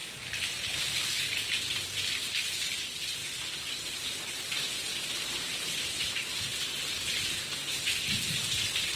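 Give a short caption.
Water pouring down from a freshly cast concrete roof slab that is being flooded for curing, splashing steadily onto the wet floor below.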